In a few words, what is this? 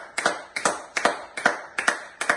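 clapping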